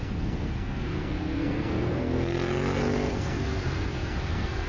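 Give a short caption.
Dodge Challenger R/T's 5.7-litre HEMI V8 running as the car drives, its revs falling and rising several times, over steady tyre and wind noise on a wet road.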